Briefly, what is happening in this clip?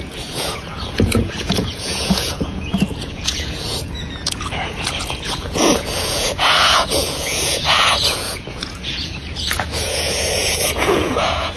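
Close-miked eating sounds: wet chewing and lip-smacking on bone-in chicken eaten by hand.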